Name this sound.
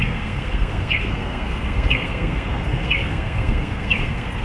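chirp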